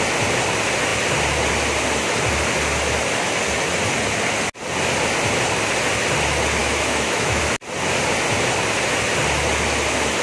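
Steady rush of flowing river water, cut off by two brief gaps of silence about four and a half and seven and a half seconds in.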